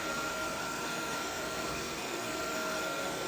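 Okara (tofu-waste) drying plant running, a steady even hiss with a thin high whine, as the dried okara pours from its metal discharge chute into a bulk bag.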